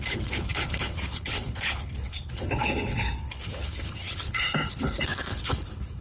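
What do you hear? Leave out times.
Caliper bracket bolts being backed out and the caliper bracket pulled off a Jeep Grand Cherokee's rear brake.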